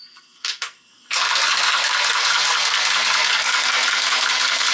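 A few clicks as a cordless tubing cutter is fitted onto copper pipe, then, about a second in, its motor starts and runs steadily as it cuts through the pipe.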